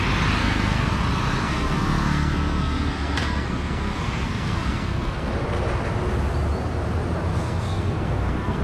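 Steady street traffic: vehicle engines and tyres running past in a continuous rumble.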